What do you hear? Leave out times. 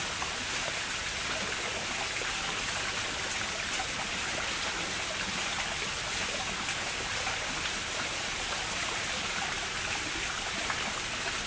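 Running water rushing and splashing steadily, an even, unbroken wash of sound.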